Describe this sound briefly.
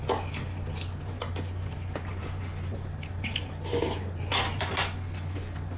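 Scattered clinks, taps and brief scrapes of dishes and utensils being handled, over a steady low hum.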